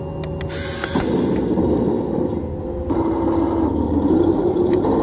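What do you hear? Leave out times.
Heng Long 1/16 radio-control KV-1E tank running.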